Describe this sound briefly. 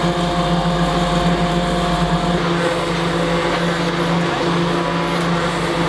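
Workshop machinery cutting and grinding trochus shell into button blanks: a steady motor hum with several held tones over a noisy bed.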